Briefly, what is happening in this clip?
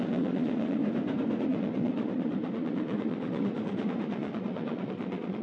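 Steam locomotive hauling a freight train, its running and the rolling of the wagons fading steadily as the train draws away.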